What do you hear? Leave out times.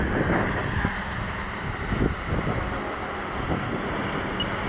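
Wind buffeting the microphone in a rumbling haze, over the steady hum of a quadcopter's brushless motors and 8-inch two-blade propellers as it hovers some way off.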